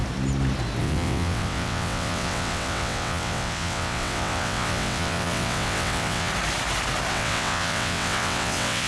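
Lada Niva 4x4 engine pulling through deep mud, the revs rising and falling a few times at the start and climbing again near the end. In between, a steady wash of mud and water splashing under the tyres.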